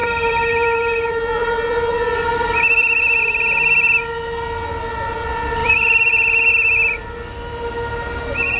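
A whistle blown in four long trilling blasts, each about a second, over a steady held horn note that drones on without a break.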